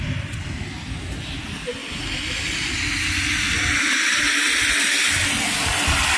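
A vehicle driving past on a snowy street, its tyres hissing: the hiss swells from about two seconds in, is loudest near the middle and again shortly before the end.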